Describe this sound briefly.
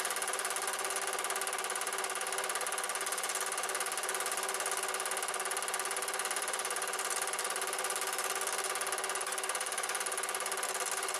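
Cine film projector running steadily, its motor and film mechanism making a constant mechanical whirr.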